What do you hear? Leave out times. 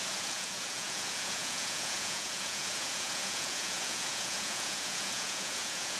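Stream water splashing steadily over small cascades on flat rock ledges.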